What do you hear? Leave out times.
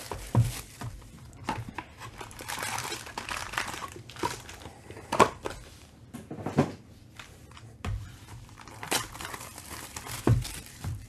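2021 Panini Contenders Baseball card-pack wrappers being torn open and crinkled by hand, in scattered irregular bursts with small clicks and taps of handling.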